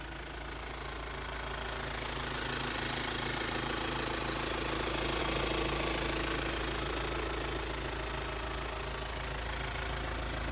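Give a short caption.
2006 Kia Sportage's four-cylinder CRDi common-rail diesel engine idling steadily.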